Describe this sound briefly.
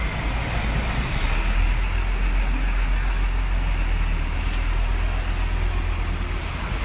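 Fire engine and road traffic: a steady low rumble of heavy engines and tyres on the road.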